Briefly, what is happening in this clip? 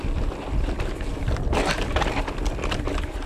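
Wind rushing over the microphone and the rumble of an electric mountain bike's tyres on a dirt trail at speed.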